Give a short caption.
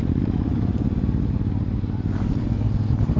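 Motorcycle engine running under way while riding.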